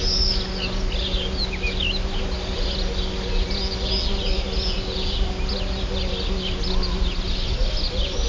Soundscapes > Urban
250710 20h50 Esperaza Nature and bugs MKE600
Sennheiser MKE600 with stock windcover P48, no filter. Weather : Clear sky, little wind. Processing : Trimmed in Audacity.